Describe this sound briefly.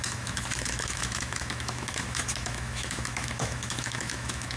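Typing on an Apple MacBook's laptop keyboard: irregular runs of light key clicks with short pauses between them, over a low steady hum.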